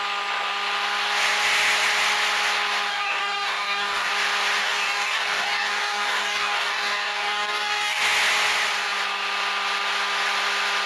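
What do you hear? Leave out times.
Electric motor and propeller of a radio-controlled FPV aircraft, heard through its onboard action camera's microphone: a steady buzzing drone over rushing wind noise.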